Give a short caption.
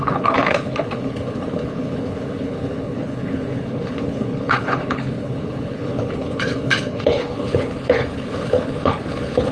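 Chopped aromatics and a seasoning paste sizzling in hot oil in a wok while a long metal spoon stirs and scrapes, clinking against the pan.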